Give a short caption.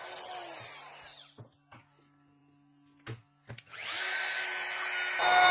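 Festool plunge router (Oberfräse) winding down and stopping. A few light clicks and knocks follow in the pause.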